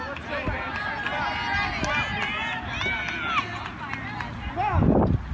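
Overlapping voices of spectators and players chattering and calling out across a ball field, with a louder, closer voice about four and a half seconds in.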